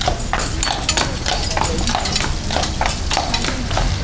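Horse's hooves clip-clopping on a hard road, about three or four strikes a second, over a low steady rumble.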